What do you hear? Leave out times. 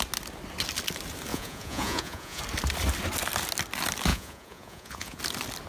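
Footsteps crunching through dry conifer needles, twigs and forest litter while walking down a steep slope.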